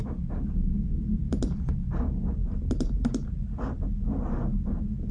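Computer mouse clicks, several in quick pairs, over a steady low hum.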